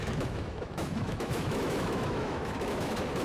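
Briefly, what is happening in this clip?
Aerial firework shells bursting in a dense, rapid barrage of bangs and crackles.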